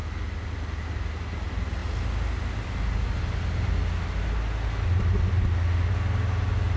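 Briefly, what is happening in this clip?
Porsche 718 Boxster's turbocharged flat-four engine running while driving, a low drone that changes engine speed abruptly several times.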